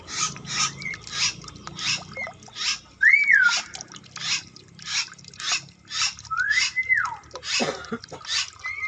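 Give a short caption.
Birds singing.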